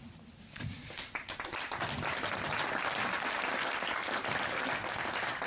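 Audience applauding, starting about a second in and swelling over the next two seconds into steady clapping.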